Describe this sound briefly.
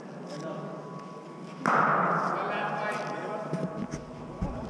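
Thuds of cricket balls being struck and landing in an indoor net hall.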